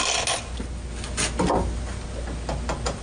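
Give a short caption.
Stiff cloth-backed 80-grit sanding belt being handled, rolled and laid over a wooden form: irregular rustling and scraping of the abrasive cloth against the bench, with scattered sharp clicks and knocks.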